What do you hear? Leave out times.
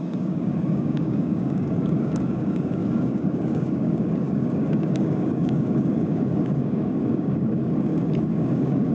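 Boeing 757-200's twin turbofan engines spooling up to takeoff thrust, heard from inside the cabin: a faint rising whine.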